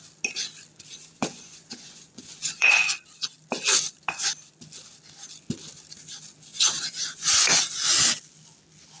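Pestle grinding and scraping a gritty powder around the inside of a mortar, in irregular grating strokes. The longest and loudest stretch comes a little past the middle, and another comes near the end.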